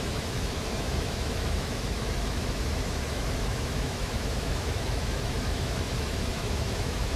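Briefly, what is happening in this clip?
Water pouring over a dam spillway and crashing onto rocks into the river below: a steady, loud rush with a heavy low rumble, unchanging throughout.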